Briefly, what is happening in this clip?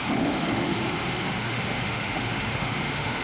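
Beverage filling line running.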